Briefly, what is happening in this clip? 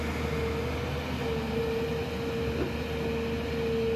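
JCB tracked excavator's diesel engine running under working load as the machine moves its boom and bucket: a steady low drone with a steady whine above it.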